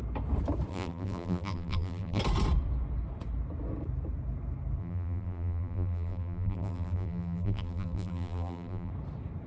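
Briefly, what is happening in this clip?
Scopema RIB Altair folding seat bed being unfolded into bed mode: scattered clicks and knocks of its latches and hinged panels.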